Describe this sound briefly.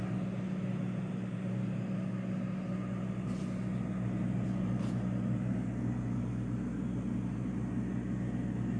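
Steady low mechanical hum of a running motor, holding a constant pitch, with a few faint clicks.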